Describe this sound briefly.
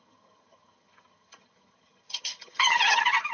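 Light clicks and taps of plastic play-dough tools, tubs and lids handled on a wooden table.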